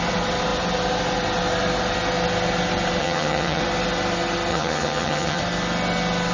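Steady industrial machinery drone in a factory: an even hiss with a low hum and a constant mid-pitched tone, unchanging in level.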